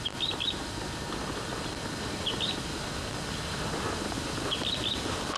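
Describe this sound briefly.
Small bird chirping in three short bursts of quick high chirps over a steady background hiss.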